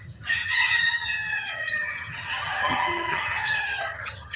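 A rooster crowing, one long drawn-out call starting about half a second in and trailing off, with short high rising chirps of a small bird repeating every second or so.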